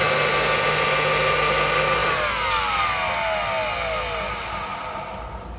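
Electric spindle drink mixer running steadily, mixing a cocktail in a steel cup. A little over two seconds in it is switched off, and its whine falls in pitch as the motor spins down.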